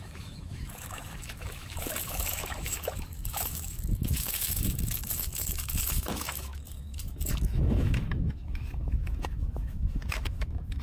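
Water sloshing and splashing around a fishing kayak, in uneven surges, with a run of light clicks and knocks near the end.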